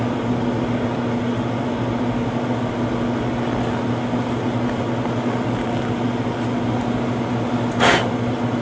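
Steady low hum of a mains-powered motor running. About eight seconds in there is a short, louder hiss, and a faint click follows just before the end.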